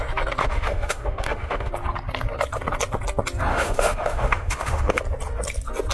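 Close-miked eating: noodles slurped through the lips and chewed wetly, with a dense, irregular run of moist clicks and sucking noises.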